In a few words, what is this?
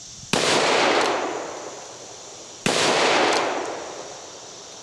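revolver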